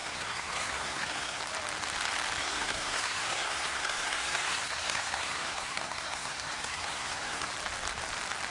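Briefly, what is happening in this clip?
Rain falling steadily on a pond's water surface, an even, unbroken hiss.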